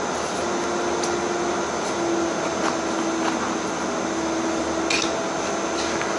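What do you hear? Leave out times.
Steady hum of laundromat washers and dryers running, with scattered clicks and taps of typing on a laptop keyboard.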